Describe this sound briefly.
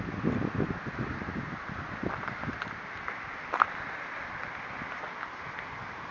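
Wind buffeting the microphone, a gusty low rumble and hiss.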